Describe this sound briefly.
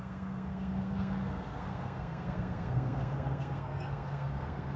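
Low, steady motor-vehicle engine hum over street noise.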